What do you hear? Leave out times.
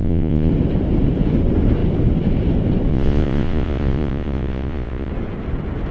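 Wind buffeting the microphone of a camera carried on a paraglider in flight.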